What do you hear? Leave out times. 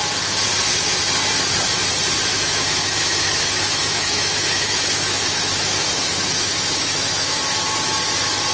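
Home-built band sawmill running, its blade cutting lengthwise through a log: a steady, loud mix of motor and drive hum with the hiss of the saw in the wood.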